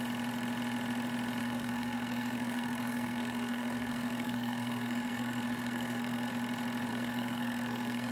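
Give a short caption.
Sears Tower home-movie projector running, a steady mechanical hum with a strong constant tone from its motor, fan and film drive.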